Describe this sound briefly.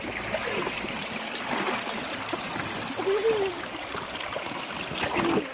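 Shallow river stream running and splashing around a person's legs as they wade through it.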